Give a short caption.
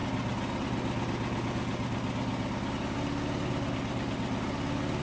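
Small single-cylinder four-stroke lawn mower engine running steadily, with car wax in its crankcase in place of oil. The speed wavers slightly.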